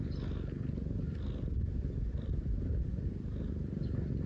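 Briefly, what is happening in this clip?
Domestic cat purring close to the microphone.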